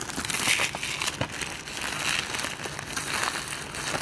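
Plastic shrink-wrap on a DVD case crinkling and tearing as it is pulled off by hand, in uneven crackles.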